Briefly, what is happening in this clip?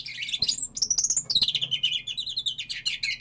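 European greenfinch singing: short twittering phrases that run into a long, continuous trilling stretch.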